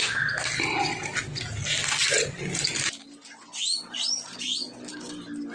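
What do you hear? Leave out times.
Hands handling wire, pliers and electrical tape: rustling with sharp clicks.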